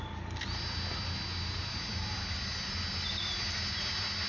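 Brushless motors of a small FPV freestyle quadcopter spinning up at idle while it sits on the ground. A steady, high whine of several close tones starts just under a second in, over a low steady hum.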